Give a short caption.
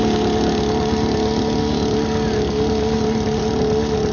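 Floating water pump's small petrol engine running steadily at high speed, a constant pitched hum.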